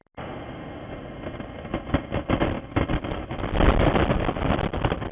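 Off-road SUV driving through deep snow, its engine running under load, heard as a rough, uneven noise that comes in suddenly under half a second in and is loudest a little past the middle.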